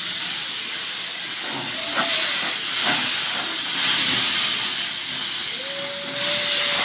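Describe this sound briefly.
Two steam locomotives running side by side, with a steady hiss of steam.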